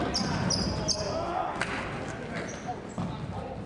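Basketball game in a gym: sneakers squeak sharply on the hardwood court, several times in the first second or so and once more later, while the ball bounces and voices carry through the hall.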